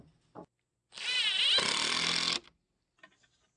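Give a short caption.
Cordless drill driving screws into pallet boards.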